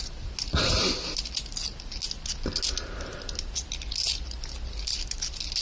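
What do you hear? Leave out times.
A stack of 50p coins being handled, the coins clicking and clinking against each other at irregular moments as they are slid apart one by one.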